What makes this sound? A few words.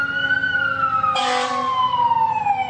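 fire truck siren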